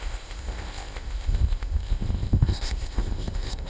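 Wind buffeting an action camera's microphone, a heavy low rumble that grows stronger about halfway through, with a few light knocks and rustles as the camera is moved.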